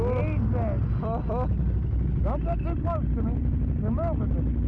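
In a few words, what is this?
ATV engine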